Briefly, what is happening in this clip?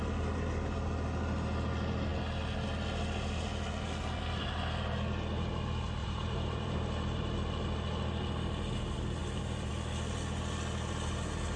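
Tug's Caterpillar marine diesel running steadily under way, a deep even drone, over the rush of wind and water along the hull.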